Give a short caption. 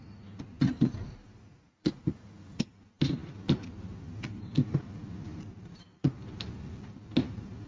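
Scattered sharp clicks and light knocks, at irregular intervals, as a thin pry tool is worked along the edge of a laptop's screen assembly.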